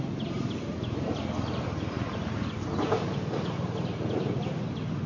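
Outdoor ambience with a rapid, regular series of short high chirps, about three a second, and a brief louder noise about three seconds in.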